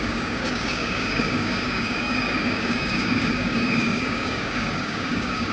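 Paris Métro Line 2 train running between stations, heard from inside the carriage: a steady running noise with a low hum and a higher steady tone.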